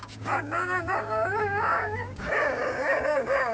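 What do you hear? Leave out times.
Dogs whining and howling in excitement: a Norwegian Elkhound mix's wavering, gliding cries, with other dogs joining in with yips and barks.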